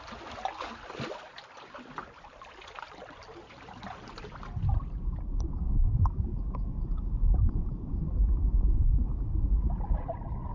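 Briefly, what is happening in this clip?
Open lake water lapping and trickling, with many small sharp clicks and ticks.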